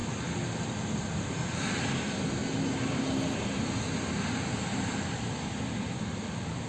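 Car driving on a highway, heard from inside the cabin: a steady low rumble of engine and tyre noise.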